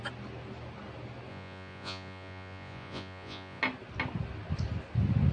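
Close-up mouth sounds of eating unripe green mango: the end of a quick run of crunchy chewing at the start, then scattered wet clicks and smacks of chewing, with a few low, muffled sounds near the end.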